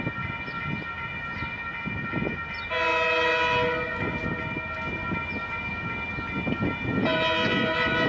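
Horn of an approaching DL class diesel locomotive: a steady chord that swells into two louder blasts, about two and a half and seven seconds in.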